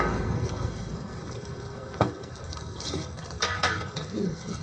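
A few sharp metal clinks of utensils against the street-stall griddle: one about two seconds in, then two or three close together near four seconds, over a low background bustle.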